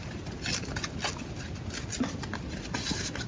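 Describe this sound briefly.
Paper collage cutouts being handled and shifted about on a journal page: faint, scattered rustles and light taps of paper.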